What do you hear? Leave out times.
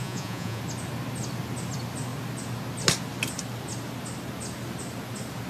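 Golf club striking through sand on a bunker shot.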